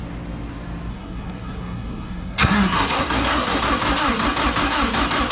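Four-cylinder Honda race engine cranking on its starter without firing, starting about two and a half seconds in, after a steady low hum. The ECU reads no cam sensor signal, so the engine cranks but won't run.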